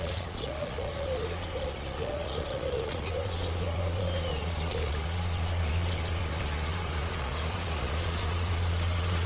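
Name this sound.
dove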